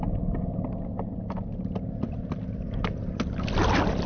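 Seawater lapping and slapping against a bangka's outrigger float and a swimmer's body close to the microphone, with sharp little splashes and a louder splash about four seconds in, over a steady low rumble.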